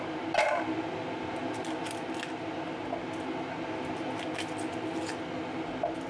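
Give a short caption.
A kitchen appliance hums steadily with a droning tone under a few sharp clicks and crackles as a dry onion is peeled and trimmed with a knife on a wooden chopping board.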